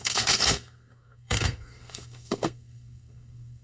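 A clear plastic food container crackling and clicking as it is opened and handled, in a quick flurry during the first second, then a single sharp knock about one and a half seconds in and two small clicks shortly after.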